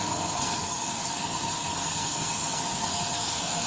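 Large belt-driven band saw for timber running steadily, a constant mechanical whir with a steady high whine.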